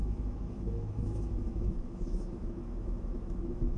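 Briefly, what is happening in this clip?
Car cabin noise while driving.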